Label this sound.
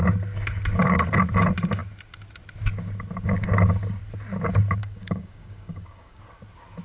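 paintball gun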